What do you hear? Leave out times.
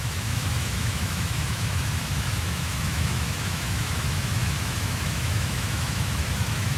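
Skógafoss waterfall.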